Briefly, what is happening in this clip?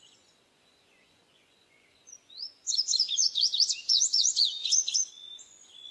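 Blue-grey tanager singing.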